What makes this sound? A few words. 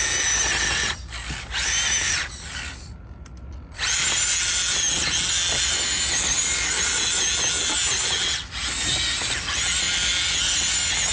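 RC crawler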